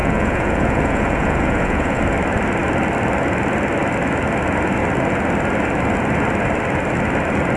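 Double-decker bus engine idling, heard from inside on the upper deck with a steady hiss of cabin noise. The deep low rumble drops away about two seconds in.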